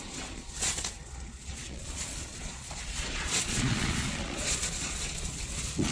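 Clear plastic film crinkling and rustling in irregular crackles as it is handled and wrapped around bundled cable ends.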